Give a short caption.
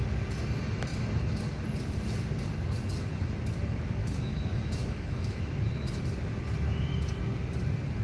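Heavy diesel engine running steadily, a low rumble, with scattered sharp clicks on top.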